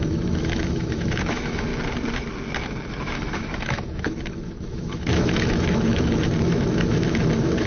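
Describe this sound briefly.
Road noise while cycling in traffic: wind on the microphone and passing cars.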